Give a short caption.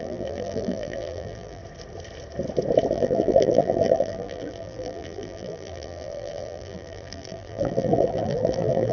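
Scuba diver breathing through a regulator, heard underwater.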